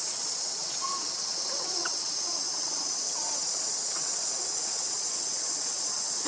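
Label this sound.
insects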